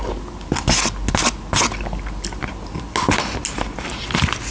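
Close-miked eating sounds: a spoonful of lentil soup taken and chewed, with sharp wet mouth clicks and smacks in clusters about a second in, again just past three seconds, and near the end.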